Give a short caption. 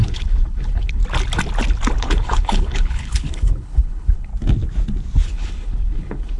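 Hands splashing and rinsing in lake water at the edge of a paddleboard.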